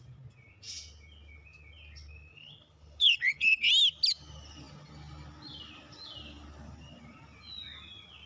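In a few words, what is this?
magpie-robin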